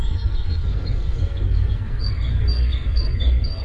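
Small birds chirping, a quick run of short high chirps in the second half, over a steady low rumble.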